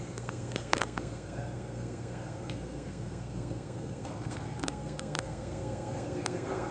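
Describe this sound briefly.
Steady low indoor hum with scattered sharp clicks.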